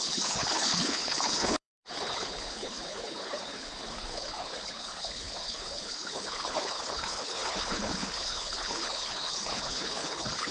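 River water running and trickling over shallow rocky riffles, a steady rushing hiss. The sound cuts out completely for a moment about one and a half seconds in, then resumes.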